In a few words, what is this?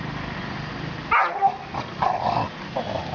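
dog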